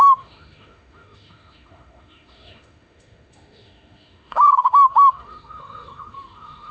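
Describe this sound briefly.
Zebra dove (perkutut) singing: about eight loud bursts of rapid, staccato cooing notes, some joined by a softer, purring trill, with a short pause after the first two bursts.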